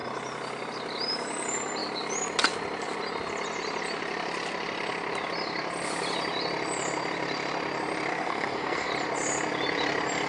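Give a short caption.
Diesel locomotive hauling a passenger train, its engine growing steadily louder as it approaches.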